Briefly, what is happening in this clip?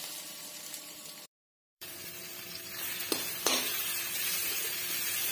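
Crushed ginger sizzling in hot mustard oil in an iron kadai, with a slotted steel spatula scraping and clicking against the pan as it is stirred.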